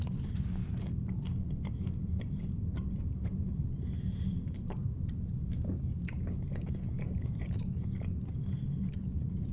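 Close-miked mouth sounds of a man chewing a bite of thin, crispy pizza, with many small wet clicks and crunches over a steady low hum. In the second half he drinks from a plastic soda bottle.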